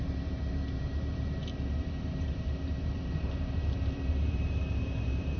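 Steady low rumble and hum of an idling car, heard from inside the cabin.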